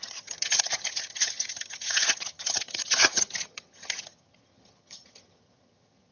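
Plastic wrapper of a Bowman baseball card pack crinkling as it is torn open and pulled off the cards by hand, a dense crackling that stops about four seconds in. A couple of faint handling clicks follow.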